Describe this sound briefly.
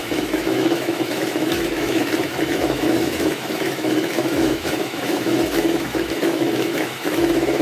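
Electric hand mixer running steadily at one speed, its beaters creaming butter and sugar in a plastic bowl, with frequent small knocks as the beaters hit the bowl.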